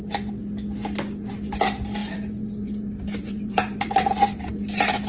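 A knife cutting canned apples inside the tin can, the blade clinking and tapping irregularly against the metal can. One sharper knock comes a little under two seconds in, and a quicker run of taps comes near the end. A steady low hum runs underneath.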